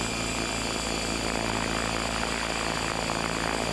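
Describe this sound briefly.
Electric RC helicopter, a custom-stretched T-Rex 600 on 690 mm blades, heard from a camera slung beneath it. It gives a steady motor whine and rotor noise.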